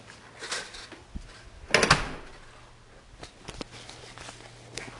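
A door into a garage being opened and shut, with one loud clatter about two seconds in among smaller clicks and knocks, over a low steady hum.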